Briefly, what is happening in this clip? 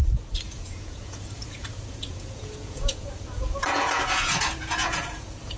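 Metal spoons clinking and scraping against a large metal serving bowl during a meal.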